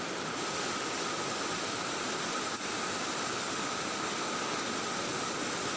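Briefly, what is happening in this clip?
Floodwater in a swollen river rushing and churning against the bank, a steady loud wash of noise.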